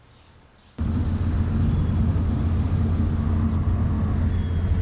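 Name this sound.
car interior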